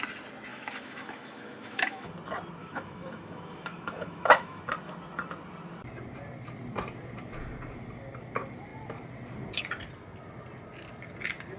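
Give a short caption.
Kitchen utensil sounds: scattered clinks and knocks of a spatula pressing grated carrot in a plastic container.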